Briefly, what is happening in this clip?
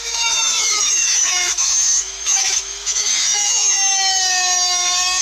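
Dremel-type rotary tool with a metal cut-off disc cutting through a metal anchor bolt. It makes a high whine whose pitch sags each time the disc bites into the metal and climbs back as the pressure eases.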